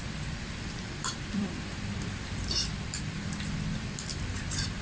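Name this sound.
fork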